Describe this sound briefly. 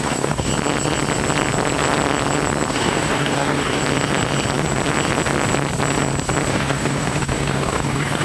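Quadcopter's electric motors and propellers droning steadily, heard through its onboard camera, with a high constant whine above the hum.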